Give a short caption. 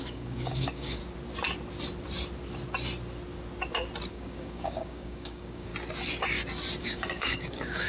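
Wooden rolling pin rolling back and forth over sugar-dusted dough on parchment paper.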